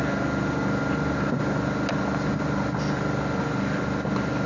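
Interior running noise of a Class 387 electric multiple unit on the move, heard inside the passenger cabin: a steady, loud hum with a sharp click about two seconds in.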